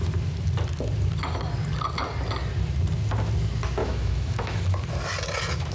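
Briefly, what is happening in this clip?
A spoon scraping and knocking inside a metal pot as food is dished out onto plates, with scattered clinks of crockery.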